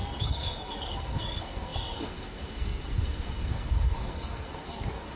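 Small woodland birds giving short, high chirps, one after another, in two runs, over a low, uneven rumble on the microphone.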